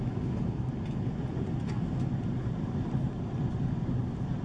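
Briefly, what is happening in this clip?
Steady cabin noise inside a Boeing 777-300ER in descent: an even, low rush of airflow and its two GE90 engines, heard from a window seat over the wing.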